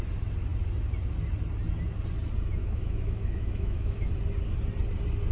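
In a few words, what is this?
vehicle engine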